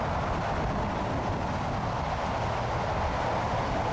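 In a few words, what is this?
jet engine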